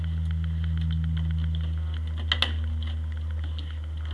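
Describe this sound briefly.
A dog mouthing and nudging an empty plastic water bottle on cobblestones: light plastic clicks and crackles.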